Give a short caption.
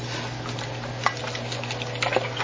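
A utensil stirring a wet mayonnaise, lemon juice and vinegar mixture in a bowl, with frequent light clicks of the utensil against the bowl, over a steady low hum.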